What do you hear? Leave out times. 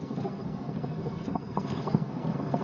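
Helicopter running, heard from inside the cabin: steady engine and rotor noise with a few faint high steady tones over it.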